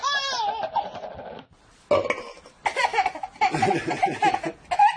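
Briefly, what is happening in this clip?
A baby's vocal sounds and laughter.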